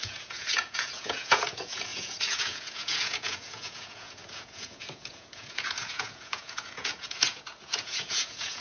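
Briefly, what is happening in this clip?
Cardstock and paper being handled, slid and pressed down on a cutting mat: irregular rustles, sharp clicks and taps, with adhesive tape pulled from a handheld dispenser.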